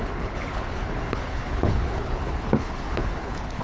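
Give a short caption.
Steady rain falling, an even hiss.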